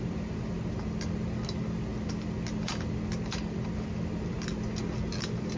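Light metallic clicks and taps as 7/8-inch copper refrigerant line is positioned and clamped in a hand lever tube bender, a few irregular clicks each second, over a steady low hum.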